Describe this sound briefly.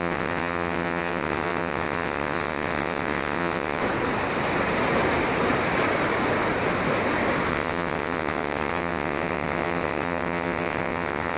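Floodwater rushing: a river in spate running brown and fast over a flooded football ground, a steady, unbroken rush of water.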